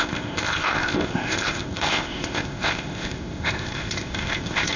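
Aluminium foil crinkling and metal kitchen tongs clicking as cooked meat is lifted out of a foil packet: irregular crackles and clicks, busiest in the first couple of seconds, then sparser.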